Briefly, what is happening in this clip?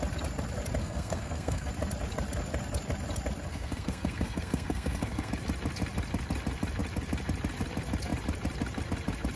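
Stationary engine running steadily, with an even, rapid beat.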